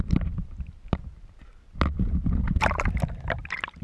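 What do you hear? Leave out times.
Sea water sloshing and splashing against a camera held at the surface.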